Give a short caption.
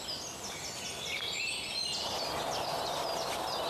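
Many songbirds singing over one another in woodland, a busy stream of short high chirps and trills.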